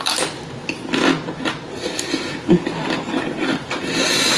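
Biting into a crunchy fried Jack in the Box taco, a sharp crunch just after the start, then crunchy chewing with small crackles.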